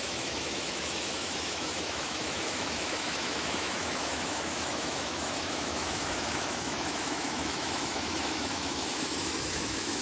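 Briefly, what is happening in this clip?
Steady rush of running water in a natural hot-spring stream.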